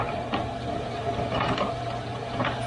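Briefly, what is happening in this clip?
Plastic radiator fan shroud being worked down into place against the radiator: about six light, scattered clicks and knocks of plastic parts meeting, over a steady low hum.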